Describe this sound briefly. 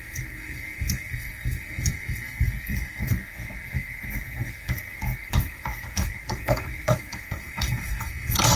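Screws being driven by hand with a screwdriver into a 3D-printed PETG shooting-rest top.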